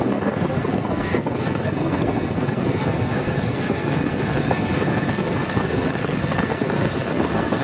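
Motorcycle riding along a rough road, its engine running steadily with wind noise on the microphone.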